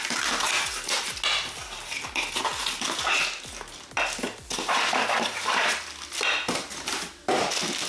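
Clear plastic wrapping crinkling and rustling, along with cardboard scraping, as plastic-wrapped glassware is worked out of a small box. It comes as a run of irregular crackles and light knocks, with no steady rhythm.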